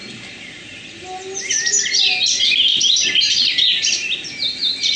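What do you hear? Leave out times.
Recorded birdsong.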